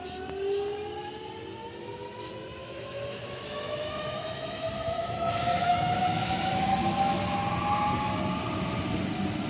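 Sydney Trains Millennium (M-set) electric train pulling away and accelerating, its traction motors giving a whine of several tones that climb steadily in pitch. Wheel and track noise grows louder as it gathers speed.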